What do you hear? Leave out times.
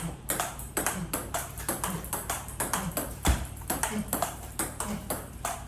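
Table tennis rally.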